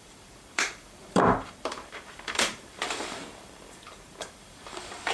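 Several sharp clicks and light knocks of small hand tools and parts being handled, the loudest with a dull thump about one and a half seconds in.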